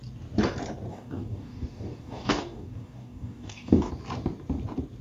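A few faint, scattered knocks and clicks from handling a lawn mower held tipped on its side, over a faint low steady hum.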